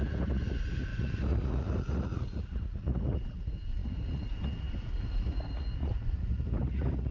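Wind buffeting the microphone, with the thin steady whine of an electric fishing reel winding line up from deep water; one of its tones stops about two seconds in.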